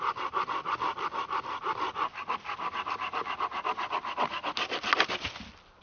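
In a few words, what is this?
hand saw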